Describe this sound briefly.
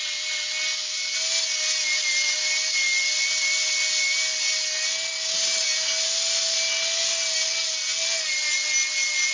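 A few metal clinks.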